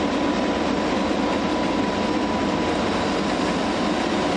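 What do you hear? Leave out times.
Class 57/3 diesel-electric locomotive.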